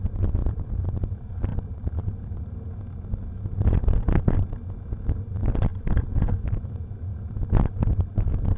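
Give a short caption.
Mountain bike riding over a dirt trail, heard as a heavy low rumble of wind buffeting the action camera's microphone, with frequent knocks and rattles as the bike jolts over roots and bumps.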